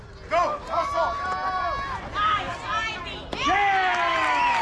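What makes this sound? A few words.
crowd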